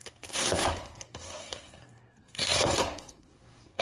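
Knife cutting through freshly deep-fried spring rolls on a cutting board: the crisp fried wrappers crunch and crackle three times, about two seconds apart, the last near the end.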